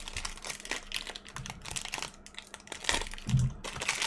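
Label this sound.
foil wrapper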